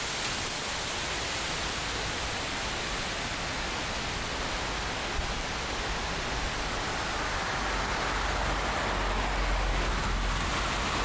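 Steady rushing of a mountain river in a rocky gorge, the Vésubie running below the storm-damaged bridge. A low rumble builds over the last few seconds.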